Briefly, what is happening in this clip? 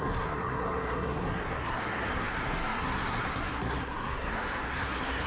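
Engine on a bowfishing boat running steadily at an even pitch, with a few light clicks from handling gear.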